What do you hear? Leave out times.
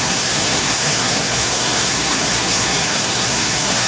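Workshop machinery running at a constant, loud steady hum, with a low droning pitch and a hiss above it, unchanged throughout.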